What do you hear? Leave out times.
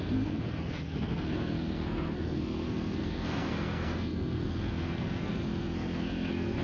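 Yamaha YFZ450 sport quad's single-cylinder four-stroke engine running at a fairly steady speed while riding.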